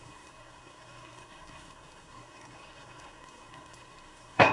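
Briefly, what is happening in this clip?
Sliced chayote and tomato sizzling quietly and steadily in a frying pan on a gas stove.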